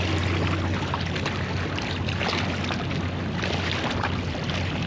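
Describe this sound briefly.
Outdoor breakwater ambience: a steady low drone under wind noise on the microphone.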